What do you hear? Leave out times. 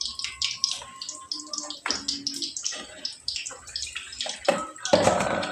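Wet grated coconut being squeezed and worked by hand in a plastic basin, water sloshing, splashing and dripping as the coconut milk is pressed out.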